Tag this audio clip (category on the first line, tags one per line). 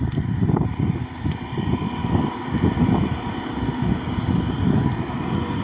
Sound effects > Vehicles
drive
tram
vehicle